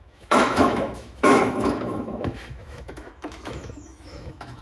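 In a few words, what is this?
metal scraping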